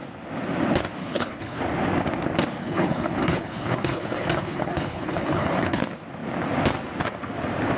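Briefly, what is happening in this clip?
Aerial fireworks display.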